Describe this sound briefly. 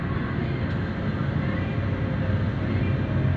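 Steady low rumble of a moving road vehicle's engine and tyres, heard from on board.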